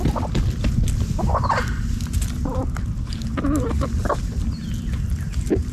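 Chickens clucking in short, scattered calls while they forage, over faint clicks and rustles from scratching in leaf litter, with one sharp, louder sound near the end.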